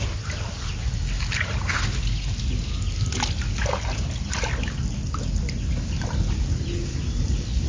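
Water dripping and trickling back into a shallow pond, with small scattered splashes, as handfuls of wet azolla are scooped out of it.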